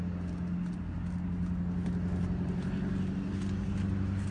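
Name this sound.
vehicle engine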